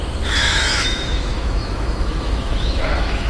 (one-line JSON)
{"title": "near small pond, Piramida, Maribor - walk for Diana and Actaeon", "date": "2013-06-21 06:35:00", "description": "deer, crows, summer solstice morning", "latitude": "46.57", "longitude": "15.65", "altitude": "336", "timezone": "Europe/Ljubljana"}